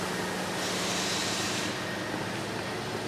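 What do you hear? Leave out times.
A steady low mechanical hum with light outdoor background noise.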